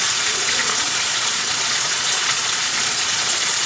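Food frying in hot oil in a wok, an even, continuous sizzle.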